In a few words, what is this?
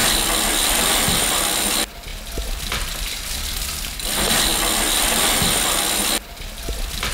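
bicycle freewheel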